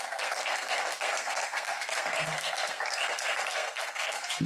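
Audience applauding, starting suddenly and dying away near the end, with a low thump just before it stops.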